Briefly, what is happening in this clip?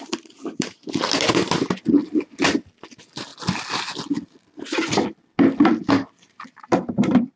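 Clear plastic wrapping rustling and crinkling in irregular bursts as cardboard card boxes are handled, with occasional light knocks as the boxes are set down and stacked.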